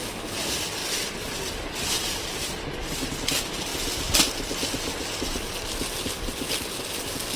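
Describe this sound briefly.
Steady background room noise with faint rattling, broken by a few sharp clicks.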